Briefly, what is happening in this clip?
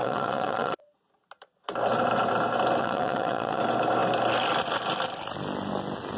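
Drill press motor running steadily while the bit bores into a stainless steel dome.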